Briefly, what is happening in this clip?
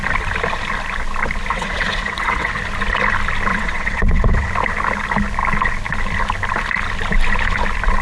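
Kayak on choppy water: water splashing and sloshing around the hull.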